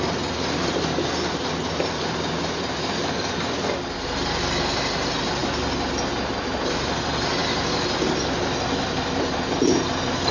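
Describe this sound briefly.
Diesel engine of a loader tractor running steadily under load as it pushes a snowmobile on wheeled dollies across a concrete floor.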